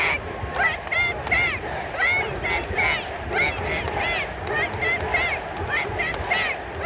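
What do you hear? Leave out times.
A person shouting a chant close to the microphone, short shouted syllables repeated in steady groups over and over, over the noise of a large arena crowd.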